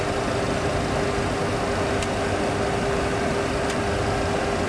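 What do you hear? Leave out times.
Steady, unchanging Boeing 737 Classic flight-deck noise during descent: a constant rush of air and machinery noise with one held hum running through it.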